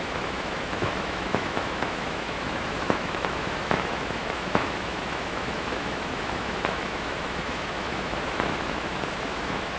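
Steady hiss with a few faint clicks scattered through it: the background noise of an old 1950s film soundtrack with no narration or effects.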